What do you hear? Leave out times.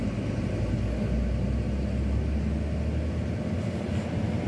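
Truck engine running as the truck drives along, heard from inside the cab: a steady low drone with road noise over it.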